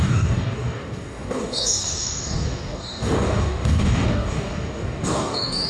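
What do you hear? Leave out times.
A basketball bouncing on the court a few times at uneven intervals, with high squeaks from players' shoes in between.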